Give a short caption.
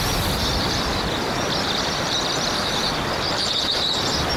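Seaside ambience: a soft wash of sea waves under a dense, high-pitched chorus of chirping that never stops.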